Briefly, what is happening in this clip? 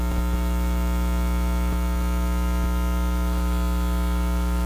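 Steady electrical mains hum with a buzzy stack of overtones, unchanging throughout.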